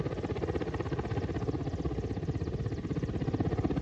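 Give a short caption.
Military helicopter rotors and turbines running loudly and steadily, with a rapid chop.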